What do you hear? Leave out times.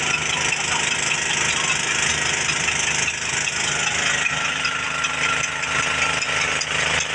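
Engine of a portable water pump running steadily under load, with the hiss of high-pressure hose jets spraying water.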